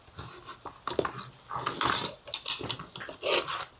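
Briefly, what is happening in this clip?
Irregular clicks, scrapes and clinks of hand tools working a small metal antenna connector on a workbench, in short bursts about a dozen times.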